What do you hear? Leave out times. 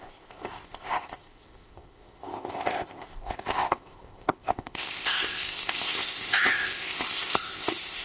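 A knife slicing through a slab of seasoned pork fat on a wooden board, in a series of separate cuts.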